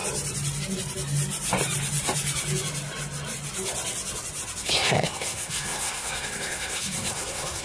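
Fingers and palm rubbing lightly over the back of a paper laser print laid on an acrylic-inked gel printing plate: a faint, even swishing in quick strokes, pressing the print into the paint for an image transfer.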